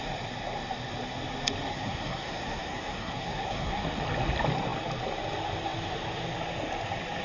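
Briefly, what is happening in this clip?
Scuba diver's breathing heard through an underwater camera.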